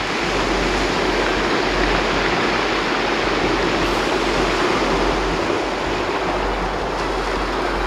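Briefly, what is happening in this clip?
Sea waves breaking and washing up a shingle beach.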